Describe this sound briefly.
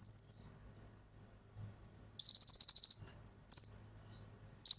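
Male Van Hasselt's sunbird (purple-throated sunbird, 'kolibri ninja') singing loudly and eagerly.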